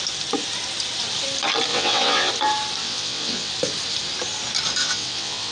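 Browned sliced onions sizzling in ghee in a large aluminium pot, a steady frying hiss. A metal ladle clinks and scrapes against the pot now and then, most busily about one and a half seconds in.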